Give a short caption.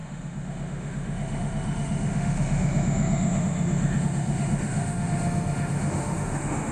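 CC 201 diesel-electric locomotive passing with a passenger train: a steady diesel engine drone.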